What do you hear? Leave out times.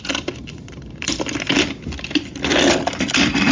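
Plastic toy train, a Plarail engine and tender, handled on plastic track: a run of small clicks and knocks.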